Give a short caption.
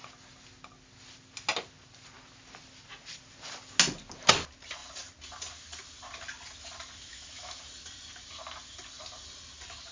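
Small-room handling sounds of someone getting dressed: scattered clicks, knocks and rustles, and a couple of short hissy stretches. A faint steady hum runs underneath.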